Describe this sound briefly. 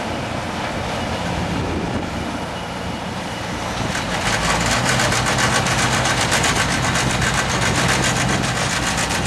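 Ride-on double-drum vibratory roller compacting a gravel ramp, its diesel engine running steadily.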